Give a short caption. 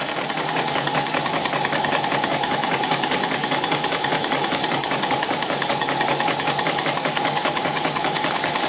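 Single-cylinder model steam engine running on steam at a steady speed, with a rapid, even mechanical beat.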